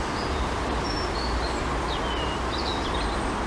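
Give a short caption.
Outdoor riverside ambience: a steady wind rush on the microphone.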